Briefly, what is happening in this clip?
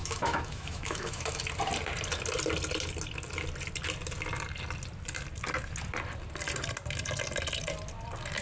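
Metal spoon scooping wet passion fruit pulp and seeds, with small wet squelches and clicks of the spoon against the bowl and the blender jug.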